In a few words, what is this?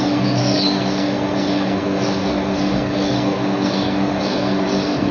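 chirping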